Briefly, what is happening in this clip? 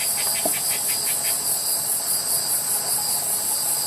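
Chorus of singing insects.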